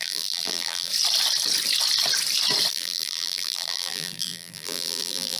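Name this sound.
water tap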